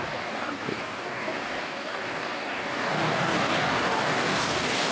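Rushing water of a cascade at Dark Hollow Falls, tumbling over rocks, a steady hiss that gets louder about three seconds in.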